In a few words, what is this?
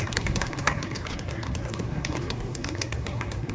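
applause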